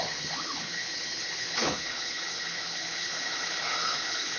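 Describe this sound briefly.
CNC router running with its vacuum hold-down on: a steady, loud rushing whine. Stepper-driven axis moves rise and fall in pitch over it.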